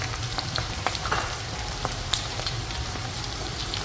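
Batter-coated chicken pieces deep-frying in hot sunflower oil in a kadai: a freshly added batch, with a steady sizzle dotted with scattered sharp pops and crackles as the moisture boils off.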